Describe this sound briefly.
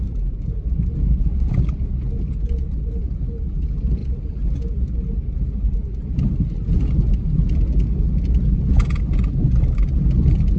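Dodge Grand Caravan driving slowly along a muddy, slippery dirt road, heard from inside the cabin. A steady low rumble of engine and tyres runs throughout, with scattered clicks and knocks.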